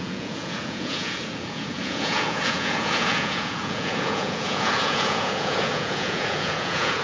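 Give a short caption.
Boeing 737-800's CFM56 turbofan engines running at high power as the jet rolls past on the runway, growing steadily louder as it nears.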